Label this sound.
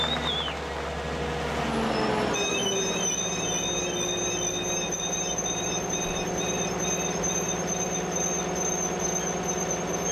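machinery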